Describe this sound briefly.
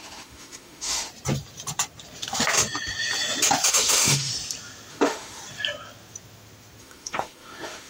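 A sheet of white paper rustling and crinkling as hands fold and press it flat.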